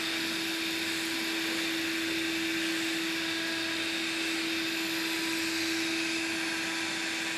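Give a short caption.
Samsung robot vacuum cleaner running as it travels across a tabletop.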